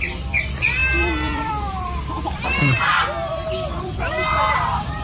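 Caged cats meowing repeatedly: several drawn-out meows that rise and fall, one every second or two, with short high squeaks near the start and a harsher, louder cry about halfway through.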